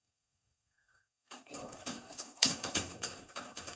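A livestream audio dropout: dead silence for about a second and a half, then the sound cuts back in abruptly as an indistinct, garbled jumble of clicks and noise.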